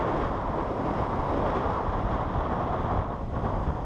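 Strong wind buffeting the action camera's microphone, with breaking surf and a wave's foamy wash running up the sand.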